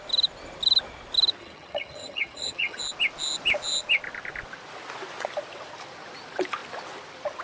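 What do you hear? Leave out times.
Small birds chirping in series of short, high repeated notes over a soft background hiss.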